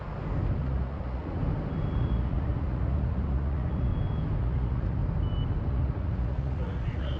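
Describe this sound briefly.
Steady low rumble of fire apparatus engines running on the fireground, with a few short high beeps and faint, indistinct voices over it.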